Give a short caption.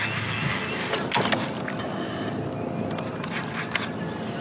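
Fishing tackle being handled on a boat: a few sharp, scattered clicks and short knocks over a low, steady hum.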